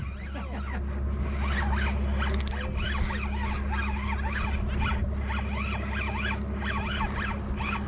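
Spinning reel being cranked fast, a quick rhythmic whirring as a fish is reeled in, over a steady low rumble.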